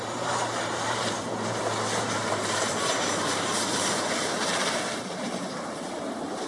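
Bombardier Dash 8-400 turboprop landing: a steady rushing drone of its engines and propellers, with a low hum in it that stops about three seconds in.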